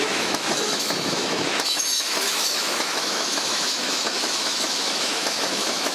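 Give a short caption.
Freight train of covered hoppers and tank cars rolling past, steady wheel-on-rail noise with occasional clicks and knocks from wheels over rail joints.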